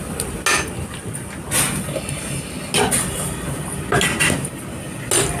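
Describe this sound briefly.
Metal spoon clinking, knocking and scraping against metal cookware as spinach is stirred in the pan, in irregular strokes.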